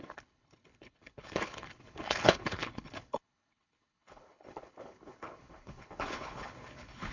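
Foil trading-card pack wrappers being torn open and crinkled in two spells, the first loudest about two and a half seconds in, the second running from about halfway to the end.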